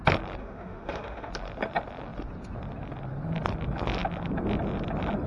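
Riding noise from a bicycle in city traffic: low road rumble and wind on the microphone, building toward the end, with scattered sharp clicks and knocks, the loudest just after the start.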